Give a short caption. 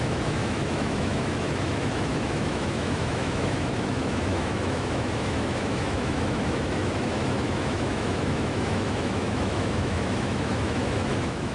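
Steady, loud rush of falling and running water, a continuous even noise with no other distinct sounds.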